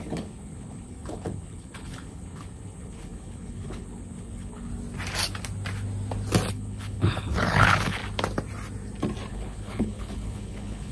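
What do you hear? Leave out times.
Dry coconut palm frond stalks and wood pieces knocking and clattering as they are picked up and stacked.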